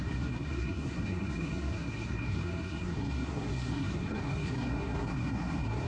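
Freight train passing close by at speed: a steady, loud rumble of steel wheels on the rails as tank cars roll past, with steady high ringing tones over it. A mid-train distributed-power diesel locomotive comes by in the second half.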